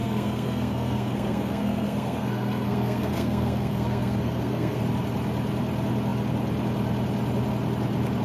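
Motorboat engine running steadily, a constant low hum that does not change in pitch or level.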